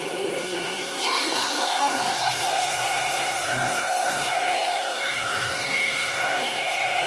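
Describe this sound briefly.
Craftex CX125HC helical-cutterhead benchtop planer running.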